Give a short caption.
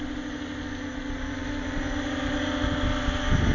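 RC tricopter's motors and propellers humming at a steady pitch.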